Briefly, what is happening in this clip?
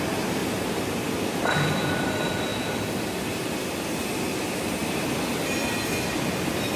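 Steady hiss of background noise in a railway freight-wagon repair shed.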